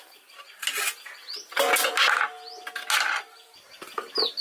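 Stainless steel kitchen utensils and a wooden board being set down: several clanks and knocks, the one about two seconds in leaving a steel vessel ringing for over a second. Birds chirp near the end.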